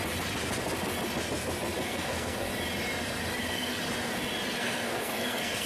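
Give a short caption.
Freight coal cars rolling past close by: a steady, loud rumble and rattle of steel wheels on the rails, with a faint high squeal from the wheels.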